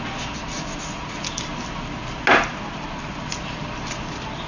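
Gloved hands working a jackfruit with a knife on a cutting board: faint small clicks of handling, and one sharp knock about halfway through.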